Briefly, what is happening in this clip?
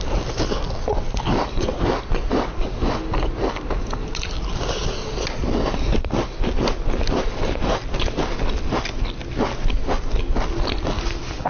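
Biting and chewing a large crumbly sesame-topped cookie, close to a clip-on microphone: a dense, irregular run of crisp crunches.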